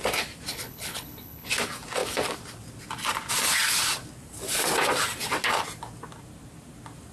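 Paper pages and card inserts of a handmade junk journal being turned and handled: faint, soft rustles and swishes, the longest about three and a half seconds in and another about a second later.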